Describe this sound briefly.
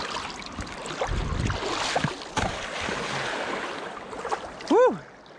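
River water sloshing and splashing around a floating hard plastic case as it is pushed under and bobs back up, over the steady rush of the river.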